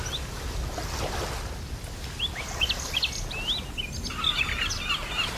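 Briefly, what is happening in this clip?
Birds chirping and calling over a steady low rumble.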